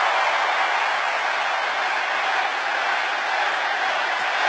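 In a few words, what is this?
crowd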